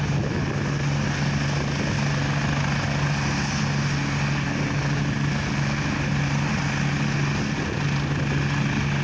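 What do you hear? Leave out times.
Air ambulance helicopter running on the ground with its main rotor turning, ahead of take-off: a steady low turbine hum over a constant rush of rotor and engine noise, holding level without spooling up.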